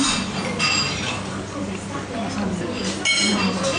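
Metal cutlery clinking against ceramic plates and glassware during a meal, several separate clinks with a short ring, the loudest about three seconds in.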